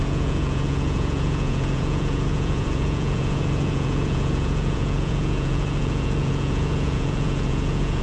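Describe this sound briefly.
Helicopter in flight: steady engine and rotor noise, a low hum with a faint high whine over it.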